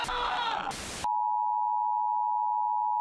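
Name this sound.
test tone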